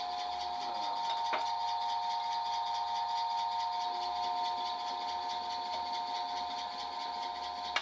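South Bend 14-1/2-inch lathe running with its four-jaw chuck spinning: a steady mechanical whine of several fixed tones, with a click about a second in. About seven and a half seconds in it is switched off with a click and the whine stops abruptly.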